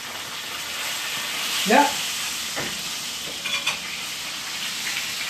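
Whole tilapia frying in oil in a pan: a steady sizzle, with a couple of faint clicks around the middle.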